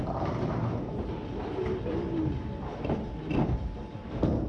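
Bowling alley noise: bowling balls rolling on the wooden lanes make a steady low rumble. A few sharp knocks come in the second half, around the time a ball is released onto the lane.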